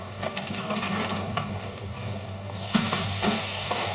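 Bone-in entrecôte sizzling on the hot grate of a Kamado Sumo grill during a quick final sear to restore its grilled crust. The sizzle swells into a loud, steady hiss about three seconds in, after a few light clicks of metal tongs.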